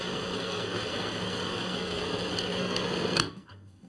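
Robotic FHSM505 mini portable sewing machine stitching fabric at its high-speed switch setting, running steadily on its own without the foot pedal. It stops abruptly about three and a half seconds in.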